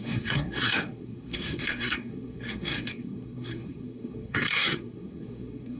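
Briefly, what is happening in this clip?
Knife slicing a cooked steak in a cast iron skillet, the blade scraping and clicking against the iron.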